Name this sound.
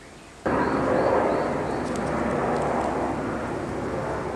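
bird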